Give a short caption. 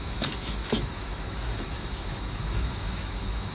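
Small metallic clicks and clinks of a precision screwdriver and tiny screws and brackets as an iPhone 7 is taken apart.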